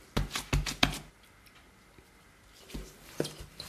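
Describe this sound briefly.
Irregular sharp knocks on a kitchen work surface, typical of cutting or chopping on a board.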